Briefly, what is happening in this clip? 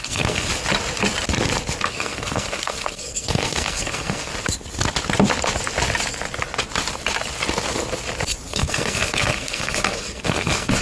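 Blocks of gym chalk crushed and crumbled between the fingers: a continuous dry, crackling crunch with frequent sharper snaps as the chunks break into powder.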